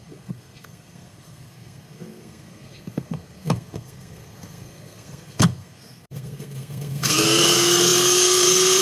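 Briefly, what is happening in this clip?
Cosmos FP-313 electric food processor grinding rolled oats. First come a few clicks and knocks as the lid and motor unit are fitted onto the glass bowl.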